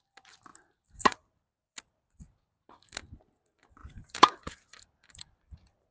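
Tennis balls struck by rackets and bouncing on a hard court during a baseline rally. The two loudest are sharp racket hits, about half a second in and again about three seconds later, with fainter hits and bounces between them.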